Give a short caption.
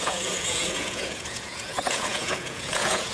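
Radio-controlled monster trucks racing down a concrete track, their motors and tyres running steadily.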